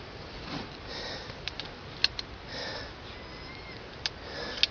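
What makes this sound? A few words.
breathing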